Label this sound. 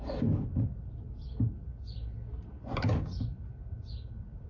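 knocks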